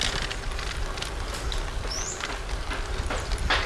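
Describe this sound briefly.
Mountain bike rolling along a village road, heard from a camera on the bike: a steady low rumble of wind on the microphone and tyre noise, broken by several sharp clicks and rattles from the bike.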